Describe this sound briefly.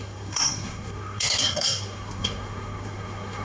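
Glass jar and spoon knocking against a small glass bowl as preserved tomatoes are tipped and scooped out.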